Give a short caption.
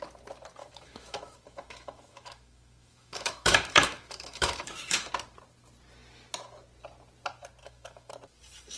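Small clicks and light clatter of a precision screwdriver working screws out of a plastic RC rock crawler chassis, the truck handled on a wooden workbench.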